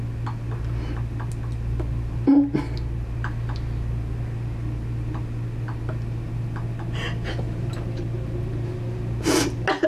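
Stifled laughter in short bursts: one about two seconds in, then a quick run of bursts in the last two seconds, over a low steady hum.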